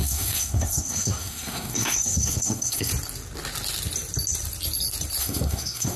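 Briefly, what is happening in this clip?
Bengal kittens scampering and pouncing while chasing a tinsel wand toy: many quick light taps and scuffles of paws, with the high crinkle of the tinsel streamers throughout.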